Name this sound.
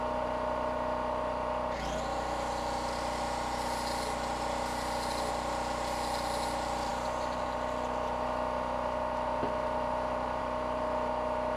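generator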